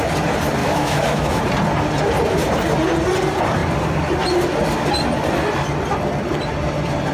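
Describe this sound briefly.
Empty alumina hopper wagons rolling past close by, their wheels clattering over the rail joints in a steady run of knocks.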